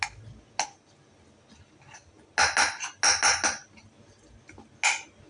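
A small metal spoon clinking against a porcelain bowl while stirring minced garlic into fermented black beans: two light taps, then a quick run of clinks about two and a half seconds in, and one more near the end.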